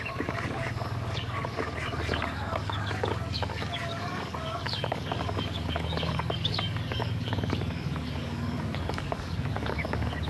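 Ducklings and chicks peeping in short high chirps, with many quick taps of their bills pecking on the plastic basin and drinker tray. A steady low hum runs underneath.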